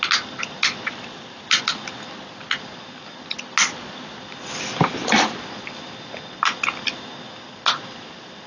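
Small hard-plastic toy and its batteries being handled: scattered sharp clicks and taps, about fifteen in all, with a brief rustle about five seconds in.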